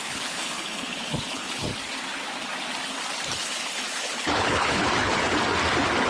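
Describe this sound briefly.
Creek water rushing over rocks in a steady wash.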